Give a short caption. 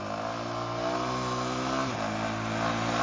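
Motorcycle engine approaching while the bike is wheelied with two people aboard.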